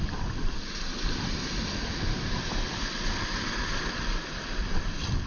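Shallow surf washing and foaming, with wind buffeting the microphone in low gusts. A brief thump about five seconds in.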